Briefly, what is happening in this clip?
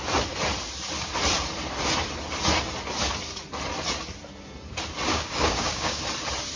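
Snow-laden plastic sheeting boat cover being pushed and tapped up from beneath by hand. It rustles with irregular knocks as heavy, wet snow slides and breaks off the outside.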